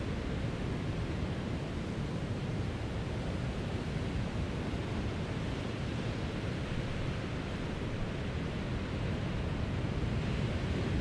I was seating in complete darkness between some Chagual plants (puya chilensis) with a ZOOM H4N recording the sound of the sea waves flushing between big rocks. There were some insects around, maybe some kind of crickets. The view of the milky-way was astonishing.